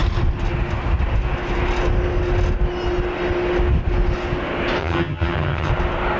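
Boeing 767-300 freighter's jet engines running at climb power during climb-out after takeoff: a steady broad jet rumble with one held tone running through it. Strong wind gusts buffet the microphone.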